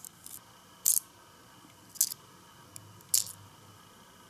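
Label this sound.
miniature toy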